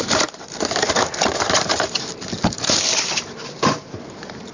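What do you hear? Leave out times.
Plastic shrink wrap being torn and crinkled off sealed trading-card boxes, with irregular crackles, scrapes and small knocks as the cardboard boxes are handled.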